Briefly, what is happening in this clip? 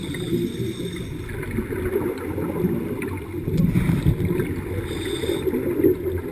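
Scuba regulator breathing heard underwater.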